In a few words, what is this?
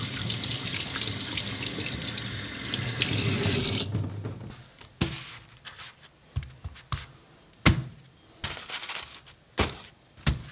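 water tap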